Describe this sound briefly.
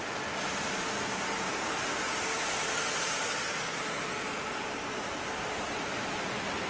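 SJ X40 double-deck electric multiple unit pulling slowly out of the station and passing close by. Its running makes a steady rumble and hiss with a held electric whine, swelling as the cars go past.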